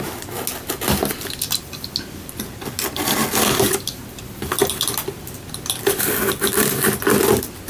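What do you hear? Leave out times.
Cardboard shipping box being cut open along its packing tape and its flaps pulled back.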